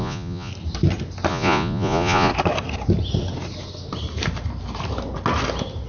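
Scattered plastic clicks and knocks of a folding selfie stick and its packaging being handled and set down on a desk, with some rustling between. The loudest knocks come near the end.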